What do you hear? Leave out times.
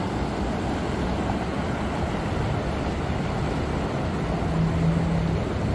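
Steady rush of a shallow, fast river running over riffles.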